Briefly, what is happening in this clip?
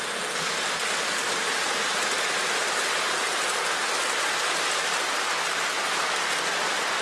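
O-gauge three-rail model freight train of lumber-loaded flatcars rolling past.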